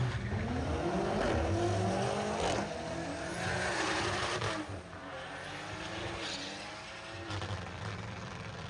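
Two BMW M cars launching off a drag-strip start line. Their engines climb in pitch through the gears with quick upshifts, then fade as the cars pull away down the strip about halfway through.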